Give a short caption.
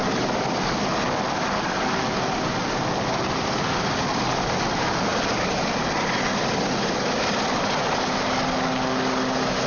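Westland Sea King helicopter flying close by, its rotor and twin turboshaft engines running loud and steady with a low hum under the blade noise.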